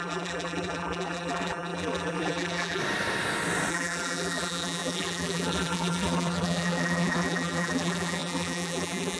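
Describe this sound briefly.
Electric ducted fan (Schübeler impeller) of a large RC M-346 model jet running with a high whine over a rushing noise, its pitch rising and falling as the throttle changes.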